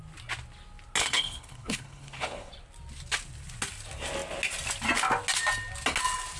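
Irregular sharp clinks and knocks starting about half a second in, growing more frequent toward the end, some of them ringing briefly like metal or crockery.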